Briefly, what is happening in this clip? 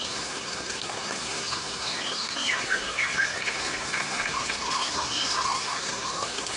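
Forest ambience: several birds calling over a steady background hiss.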